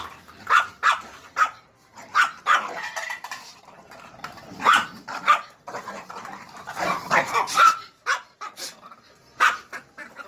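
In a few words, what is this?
dog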